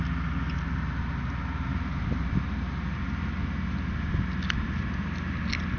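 An engine running steadily off-screen, a low even hum, with a few short sharp clicks about four and a half and five and a half seconds in.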